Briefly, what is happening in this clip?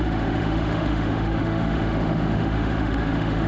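Landini Trekker 85 crawler tractor's Perkins diesel engine running steadily while the tractor pulls a roller across a field. It has an even, unchanging drone.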